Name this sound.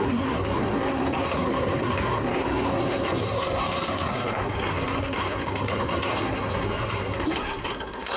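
lathe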